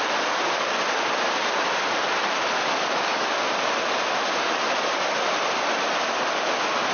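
Stream running high and swollen after heavy rain: a steady rush of water.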